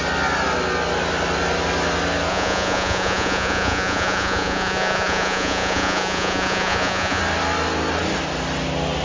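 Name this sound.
rotary polisher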